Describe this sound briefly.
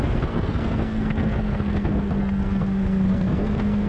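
Four-cylinder sport bike engine running under way, with wind and road noise.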